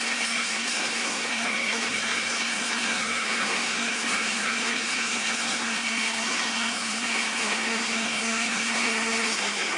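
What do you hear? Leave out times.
Electric mixer-grinder with a stainless steel jar running steadily at full speed, milling whole turmeric into powder.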